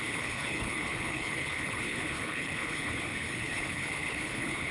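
Steady rush of air streaming over a glider's canopy in flight, heard from inside the cockpit.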